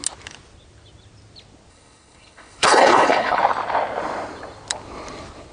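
A single shot from a 1911 pistol about two and a half seconds in, its report trailing off in a long echo. A short sharp click follows near the end.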